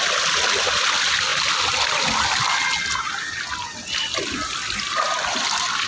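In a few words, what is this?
fountain water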